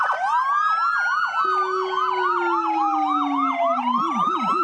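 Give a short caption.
Several emergency-vehicle sirens from a police SUV and a fire engine sounding at once, overlapping: slow rising-and-falling wails mixed with fast yelps.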